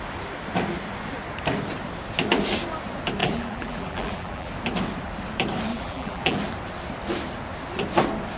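Kitchen knife knocking on a plastic cutting board as squid is sliced into thin strips: short, irregular taps, about one or two a second.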